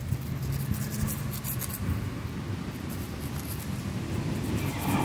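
Dry twig scratching and scraping on asphalt in short, faint strokes as it is dragged to tease a cat. Near the end a steady rushing grows louder.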